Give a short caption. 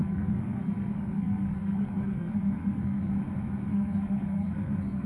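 Steady cockpit noise of a Gulfstream G550 business jet in flight: rushing airflow with a constant low hum.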